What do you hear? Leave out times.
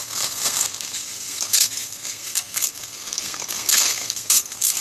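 Dry leaf litter crackling and crunching as a thin rod pokes and stirs it over loose soil.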